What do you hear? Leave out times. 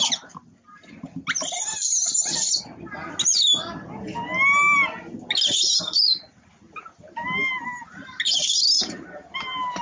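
Infant long-tailed macaque crying in distress.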